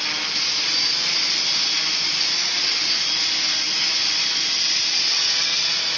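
Quadcopter hovering steadily in loiter mode a few feet off the ground: the even whir and hiss of its four brushless motors and propellers, with no change in pitch. Running on SimonK-flashed speed controllers, which give the motors a nice and quiet sound.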